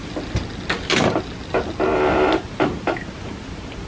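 Clear plastic ruler and marker being handled on a worktable over fabric: several light knocks and clicks, a louder rough scrape a little after a second in, and a half-second rubbing noise about two seconds in.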